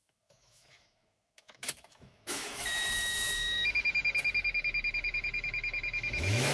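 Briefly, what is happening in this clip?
Dashboard warning chime beeping rapidly.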